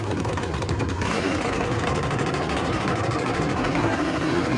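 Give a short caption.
Supercharged V8 of an Austin gasser, running on open headers at its first fire-up.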